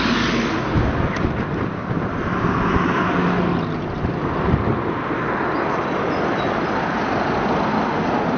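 Steady noise of road traffic, with no single event standing out.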